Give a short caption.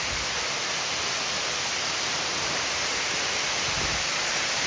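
Waterfall in a narrow rock gorge: a steady rushing hiss of falling water, growing gradually louder.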